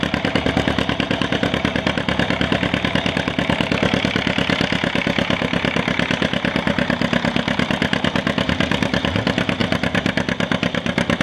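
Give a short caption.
1938 John Deere A's two-cylinder engine running steadily, its exhaust beating in a rapid, even pulse.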